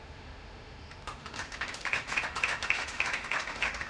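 Audience applauding: a roomful of people clapping, starting about a second in and carrying on as a quick, uneven patter of claps.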